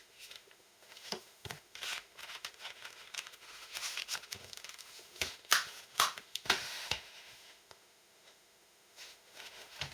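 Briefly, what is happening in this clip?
Plastic Blu-ray/DVD cases being handled: irregular sharp clicks and clacks of the cases, with some rustling of the paper insert.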